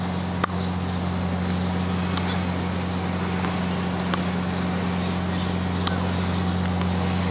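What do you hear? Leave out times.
Tennis balls struck by rackets in a rally on a hard court.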